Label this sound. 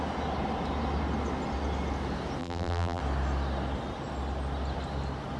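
bird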